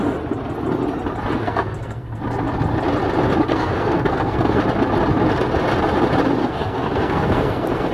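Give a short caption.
Pickup snow plow truck driving while its blade pushes snow.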